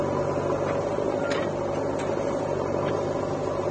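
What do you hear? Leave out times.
Diesel engines of a JCB backhoe loader and tractors running steadily as a drone, with a few short sharp knocks scattered through it while the backhoe loads soil into a steel tractor trolley.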